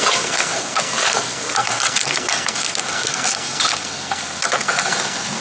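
Irregular clicks and scrapes, several a second for a few seconds, then one more near the end: handling noise from the camera being moved around under the axle.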